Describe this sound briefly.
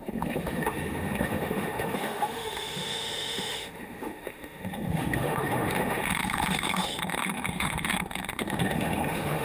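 A scuba diver's regulator breathing underwater.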